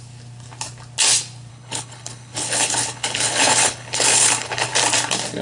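A plastic anti-static bag and its packaging being handled to take out a network module: one short, loud rip about a second in, then irregular crinkling of the bag for several seconds.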